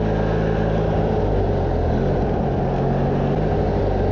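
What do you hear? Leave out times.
The engine of a Craftsman riding lawn tractor running loudly while the tractor is driven.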